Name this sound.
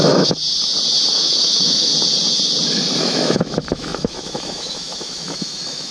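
insects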